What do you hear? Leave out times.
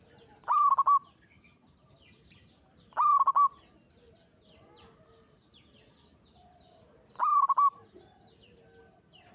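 Zebra dove (local perkutut) calling.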